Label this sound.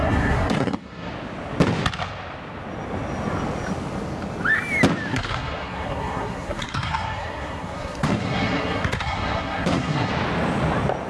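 fireworks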